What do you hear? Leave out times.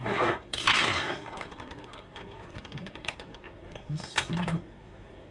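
Small metal screwdriver bits and tools clicking and rattling against a plastic bit case as they are picked through.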